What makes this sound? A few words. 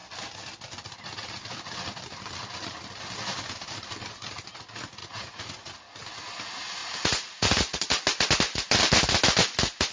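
firework fountain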